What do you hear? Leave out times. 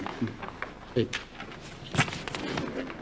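Indistinct voices murmuring, with scattered sharp clicks and knocks.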